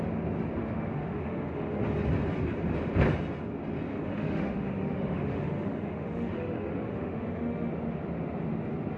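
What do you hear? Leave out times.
Cabin noise aboard a VDL Citea LLE city bus under way: its Cummins natural-gas engine and ZF EcoLife automatic drivetrain run with a steady whine that shifts in pitch, over road rumble.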